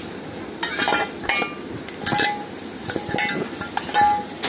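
Metal objects clinking: about half a dozen sharp, irregular strikes, each with a short ringing tone.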